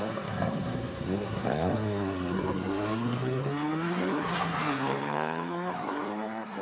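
Nissan 350Z's V6 engine revving up and down repeatedly as the car drifts, with tyre and road noise, cutting off near the end.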